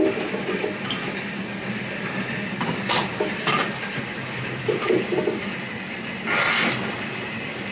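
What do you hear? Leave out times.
Light clicks and knocks of model railway stock being set on the track by hand.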